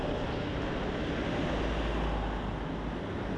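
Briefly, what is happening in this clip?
Wind rushing and buffeting over the microphone of a rider on a moving Super Soco CUx electric scooter, a steady low rushing noise.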